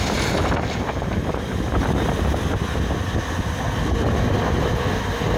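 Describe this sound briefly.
Cat 374F hydraulic excavator running under load as it dumps a bucket of blasted limestone into a Komatsu HD405 dump truck's steel bed.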